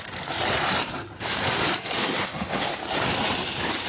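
Clear plastic bag around a motorcycle helmet crinkling in uneven bursts as the wrapped helmet is handled over a cardboard box.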